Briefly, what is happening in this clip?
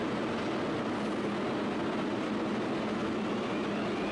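New York City Subway 7 train of R188 cars running along an underground station platform: a loud, steady rumble of wheels and running gear.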